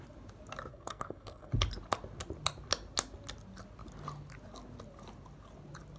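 Close-up chewing and biting of a teddy-bear-shaped advent calendar chocolate: a quick run of sharp crunches over the first three seconds or so, then softer, sparser chewing.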